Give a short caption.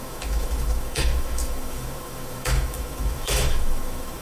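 A few separate computer keyboard keystrokes.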